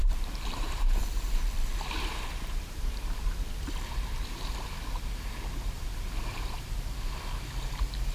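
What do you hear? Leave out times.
Small waves lapping at a lake shore under a steady low rumble on the camera microphone, with a few sharp knocks.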